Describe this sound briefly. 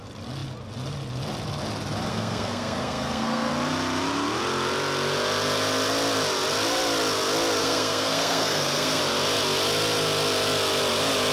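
Mini modified pulling tractor's engine revving up under load as it pulls the sled.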